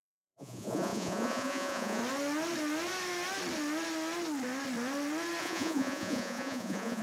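Kawasaki Ninja ZX-6R's inline-four engine revved hard and held near the top of its range during a burnout on the worn-out rear tire, its pitch wavering up and down. It starts abruptly about half a second in, and the revs drop away near the end.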